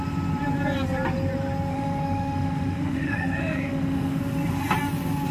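JCB 3DX backhoe loader's diesel engine running steadily with a held whine while the backhoe arm lifts a bucket of sand and swings it over a trailer. There is a sharp knock about four and a half seconds in.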